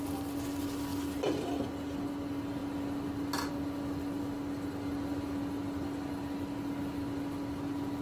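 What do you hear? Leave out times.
Pan of elephant ear stems simmering and bubbling on an induction cooktop over the cooktop's steady electrical hum.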